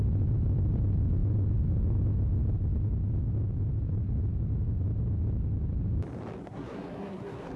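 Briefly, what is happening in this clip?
A car driving on a highway.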